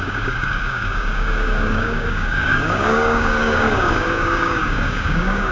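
Outboard motor running on a fast river. Its revs rise about two and a half seconds in and then fall away again, over a steady rush of water.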